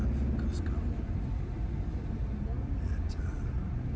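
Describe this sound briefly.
Loud, steady low rumble of road and engine noise inside a moving vehicle's cabin.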